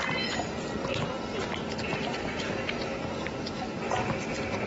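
Small dog eating from a stainless steel bowl: faint chewing with scattered small clicks, a cluster of them about four seconds in.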